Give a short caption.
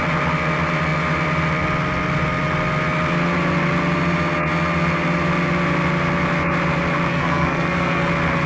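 Camera drone's electric motors and propellers whirring steadily in flight, heard from its onboard camera.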